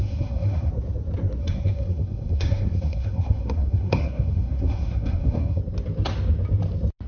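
Wood fire burning in a small stove under a pot of butter: a steady low rumble with a few sharp crackles, the loudest pop about three and a half seconds in.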